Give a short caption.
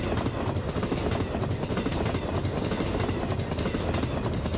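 Bilevel passenger coaches rushing past at speed at close range: a loud rush and rumble with wheel clatter on the rails.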